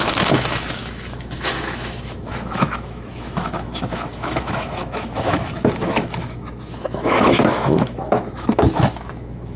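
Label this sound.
plastic wrapping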